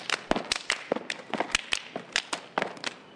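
Step-dance routine: a fast run of sharp hand claps, body slaps and foot stomps, about six or seven a second, stopping about two and a half seconds in.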